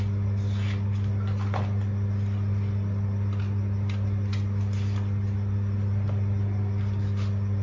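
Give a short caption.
Kitchen knife peeling and cutting a green vegetable by hand, giving scattered faint scrapes and clicks.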